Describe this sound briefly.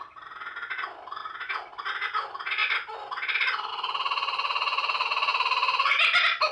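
Laughing kookaburra calling: a low chuckle that builds into loud laughter.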